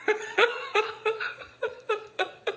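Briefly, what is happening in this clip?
A man laughing.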